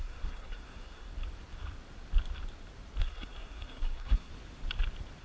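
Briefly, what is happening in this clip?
Footsteps crunching on loose river pebbles, an uneven walking pace of dull thuds, each with a scatter of small stone clicks.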